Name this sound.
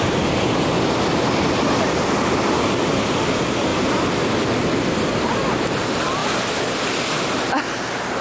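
ocean waves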